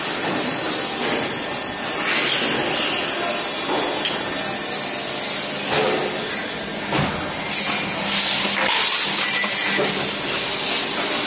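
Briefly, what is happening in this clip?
Plastic injection moulding machine running through a cycle on a food-container mould.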